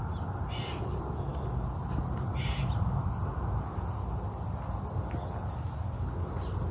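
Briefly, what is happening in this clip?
Cicadas droning in the trees with one steady, high-pitched buzz.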